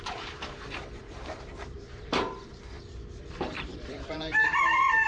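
A sharp knock about one and a half seconds in among lighter clanks and taps, then a rooster crowing near the end, one long held call that drops slightly as it ends.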